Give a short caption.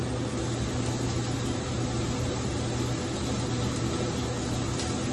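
Beef roast sizzling in oil in a hot cast iron skillet over the steady hum of a kitchen exhaust fan.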